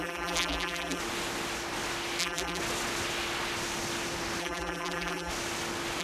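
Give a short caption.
Onboard sound of an Ares Gamma Pro RC floatplane in flight: its electric motor and propeller hum at a steady pitch under a constant rush of wind over the on-board camera's microphone.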